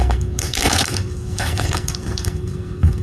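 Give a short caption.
Foil trading-card booster-pack wrapper crinkling and rustling as it is handled.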